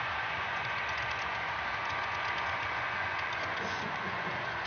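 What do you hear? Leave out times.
Large-scale model freight cars rolling past on their track: a steady rolling sound with scattered light clicks of the wheels on the rails.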